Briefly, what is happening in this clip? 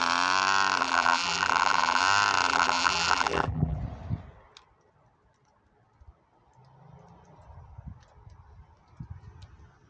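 Brief bursts from an electric starter.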